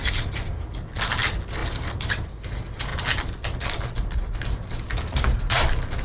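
Foil wrapper of a football trading-card pack crinkling and tearing as it is ripped open by hand, with two louder rips near the end.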